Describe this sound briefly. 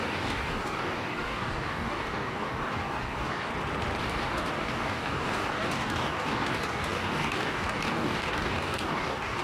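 Steady, even rain-like hiss with faint scattered ticks.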